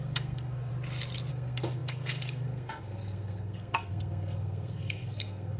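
Lemon half squeezed by hand through a small metal mesh strainer, its juice dripping into a bowl of sauce, with light squishing and scattered soft clicks of the strainer. A steady low hum runs underneath and drops in pitch about two and a half seconds in.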